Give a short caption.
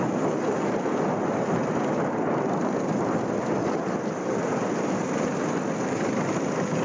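Small single-cylinder engine of a 200cc drift kart running under throttle, a dense, steady, rough drone.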